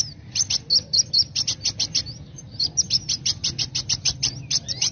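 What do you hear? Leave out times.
Young male sunbird, the 'kowul' of Indonesian bird keepers, singing: bouts of fast, high-pitched rattling trills of rapid repeated notes, broken by short pauses and scattered single chirps.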